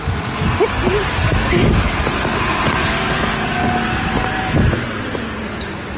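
Road traffic on a street: a motor vehicle running past, with a few short knocks.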